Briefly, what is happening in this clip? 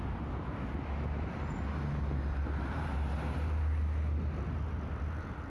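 Street traffic noise heard from a moving bicycle.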